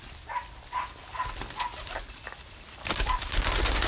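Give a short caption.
Pigeons cooing in short repeated notes.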